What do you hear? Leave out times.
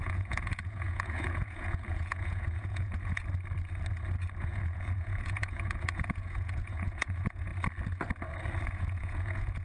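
Mountain bike riding fast over a bumpy trail, heard through a camera clamped to the seat post: a steady low rumble with constant rattling knocks as the rear wheel and suspension take the bumps.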